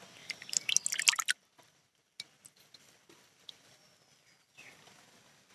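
Water and wet small fish being handled in a terracotta bowl during washing: a burst of splashing and squelching about a second in, then scattered drips.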